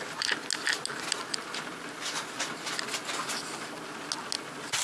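Flour-dusted pink salmon frying in hot oil in a pan: scattered sharp crackles and pops, thickest in the first second or so and a pair near the end, with a steady sizzle setting in just before the end.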